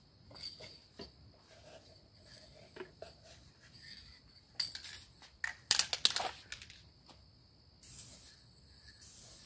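Aerosol can of clear satin lacquer spraying in several short bursts of hiss, the loudest two a little past the middle and two softer ones near the end, with small handling clicks and rustles between them.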